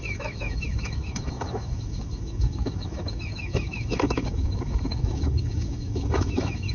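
A songbird singing a quick run of short, falling whistled notes, about eight a second, three times over, above a low background rumble. Two sharp clicks from hand tools at the truck's battery, one about three and a half seconds in and one near the end.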